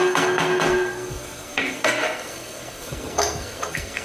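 Wooden spatula stirring thick vegetable masala in a cast iron Dutch oven, knocking against the pot several times in the first second, then a few single knocks. The food sizzles softly underneath.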